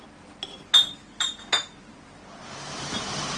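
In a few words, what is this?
dishes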